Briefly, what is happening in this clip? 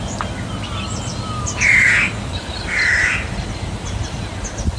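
Crows cawing: three harsh calls.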